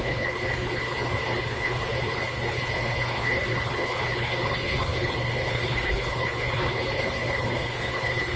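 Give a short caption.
Handheld electric polisher spinning a white 3M 4100 Super Shine pad against shower glass, buffing off hard water spots with a peroxide and baking soda compound.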